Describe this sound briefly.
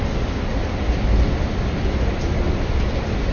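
Heavy rain falling, a steady hiss with a low rumble underneath.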